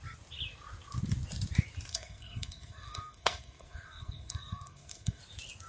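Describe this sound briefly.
Scattered short bird chirps, with a few sharp snaps from a small open fire of twigs and dull knocks as the carcasses are turned over it.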